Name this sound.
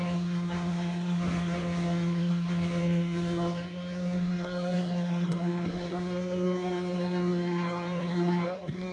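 machinery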